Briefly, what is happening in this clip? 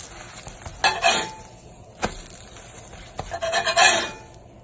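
Metal slotted spatula scraping and sliding across a cast iron skillet in several short bursts as food is folded and flipped, with a light sizzle underneath.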